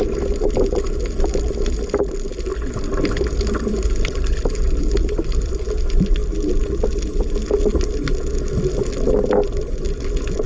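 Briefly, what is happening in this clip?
Underwater sound picked up by an action camera in its waterproof housing: a steady, muffled rumble of water with many irregular clicks and crackles.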